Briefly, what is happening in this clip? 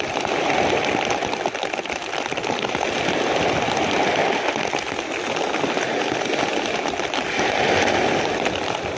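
Rain falling on a plastic sheet close overhead, a dense run of fine drop clicks over a steady hiss.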